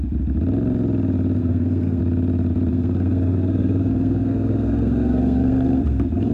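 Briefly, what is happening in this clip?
CFMOTO 450SR's parallel-twin engine pulling through the gears.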